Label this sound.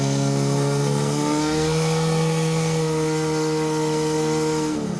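fire pump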